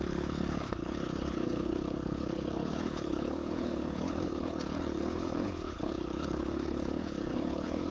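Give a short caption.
Dirt bike engine running at a fairly steady speed under way, dipping briefly a few times, with occasional knocks and clatter from the bike.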